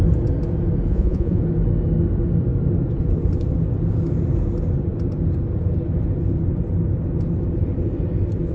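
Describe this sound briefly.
Steady low rumble of road and engine noise inside a moving vehicle's cabin at cruising speed.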